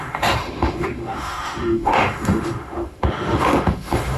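Plastic Play-Doh knives cutting dough, giving faint scattered taps and scrapes against a wooden table, with one sharper knock about two seconds in.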